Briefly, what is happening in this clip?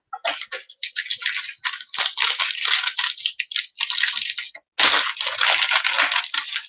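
Foil trading-card pack being torn open and its wrapper crinkled by hand, in two long crackly stretches.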